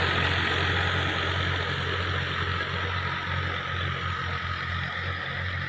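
Fiat tractor's diesel engine running steadily under load as it pulls a tine cultivator and leveling log through tilled soil, slowly fading as the tractor draws away.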